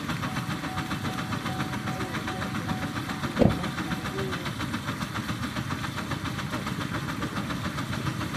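Miniature Case steam engine running, its exhaust chuffing in a fast, even beat up the stack as it throws sparks. A single sharp bang cuts in a little before halfway.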